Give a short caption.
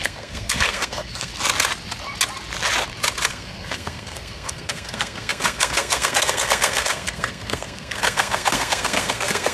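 Nerf foam-dart blasters firing.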